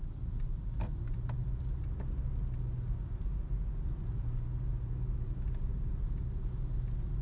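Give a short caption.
Cabin noise of a Honda City 1.5 CVT driving on a wet road: a steady low rumble of tyres and engine, with a few light clicks.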